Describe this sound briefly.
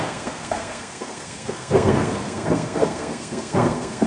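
Thunderstorm.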